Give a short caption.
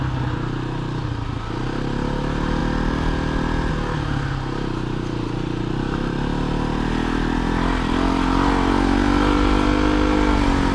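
Kawasaki KLR 250's single-cylinder four-stroke engine running while riding slowly along a dirt trail.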